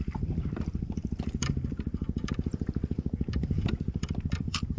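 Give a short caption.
A boat motor running steadily on the water.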